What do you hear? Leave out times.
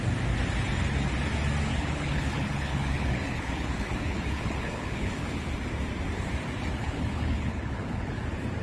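Road traffic on a wet city street: a steady hiss of tyres, with the low rumble of passing cars swelling and fading several times.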